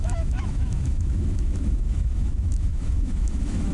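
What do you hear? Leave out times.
Wind rumbling on the microphone, with faint goose honks over it.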